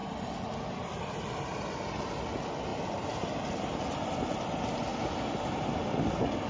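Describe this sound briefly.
New Holland 8080 MS combine harvester running as it harvests rice, its engine and threshing machinery droning and growing steadily louder as it approaches.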